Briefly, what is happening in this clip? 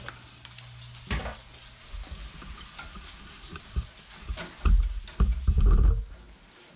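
A spatula stirring and scraping ground meat as it sizzles in a frying pan.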